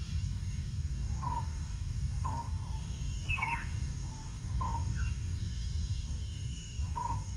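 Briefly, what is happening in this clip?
Birds calling.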